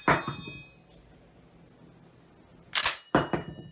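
Steyr M95 straight-pull rifle's bolt being worked, giving two pairs of sharp metallic clacks about three seconds apart, each followed by a short metallic ring, as the empty en-bloc clip drops free of the magazine.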